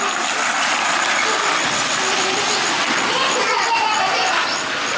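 Indistinct voices in the background, with a faint high chirp repeating about four or five times a second.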